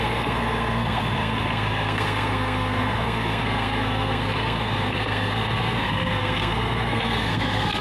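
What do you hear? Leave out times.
Case 580K backhoe loader's diesel engine running steadily while the machine works, pushing brush and digging earth. A few sharp knocks and clanks from the working machine stand out above the engine.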